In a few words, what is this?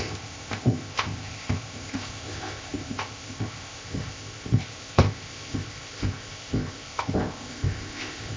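ticking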